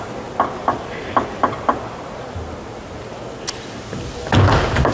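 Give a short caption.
Table tennis ball clicking.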